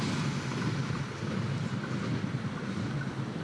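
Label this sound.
train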